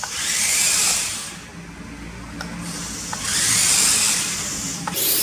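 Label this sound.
RC car motor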